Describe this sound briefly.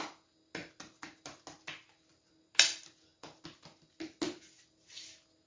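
Hands working dough on a sheet-covered table: irregular rustling and knocking bursts.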